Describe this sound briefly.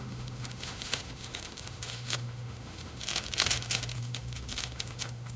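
A rabbit biting off, tearing and chewing broccoli leaves: rapid runs of crisp crunches and leaf tearing, coming in bursts with short pauses between.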